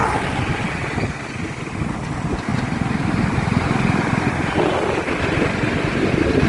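Small motorcycle engine running while riding along a road, with wind rushing over the microphone.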